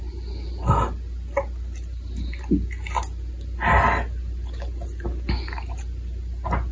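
A dog's short, wet snuffling and snorting breaths, a handful of separate bursts with the longest about three and a half seconds in: congested breathing from mucus in her nose and throat.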